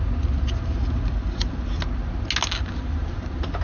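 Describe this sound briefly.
Scattered light clicks and clinks of tools and small parts being handled.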